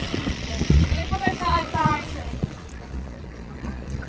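Soft, irregular hoofbeats of a horse cantering on a sand arena surface, with a faint distant voice briefly about one and a half seconds in.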